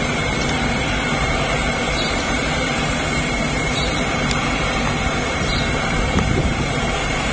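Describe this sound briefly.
Oil pyrolysis plant machinery running steadily: an even rushing hum with a constant high whine over it.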